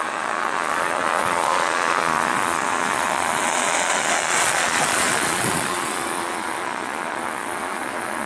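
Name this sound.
jet engine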